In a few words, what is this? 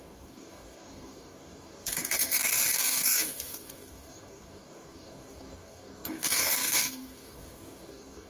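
arc welder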